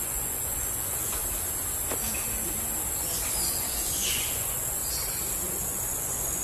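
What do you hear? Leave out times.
A steady, high-pitched drone of insects.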